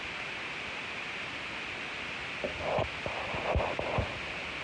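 Steady faint hiss, then a short cluster of dull thumps and knocks with a brief rustle, starting about two and a half seconds in and stopping a little after four seconds.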